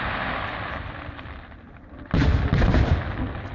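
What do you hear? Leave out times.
Aerial firework shells bursting.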